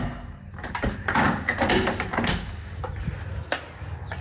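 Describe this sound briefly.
A sliding glass door being unlatched and slid open, with a run of sharp clacks and knocks from the latch and frame.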